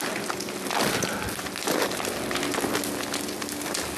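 Burning brush piles crackling, with irregular sharp pops over a low steady hiss; one louder pop about a second in.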